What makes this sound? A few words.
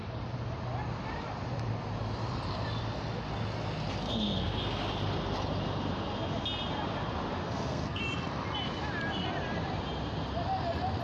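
traffic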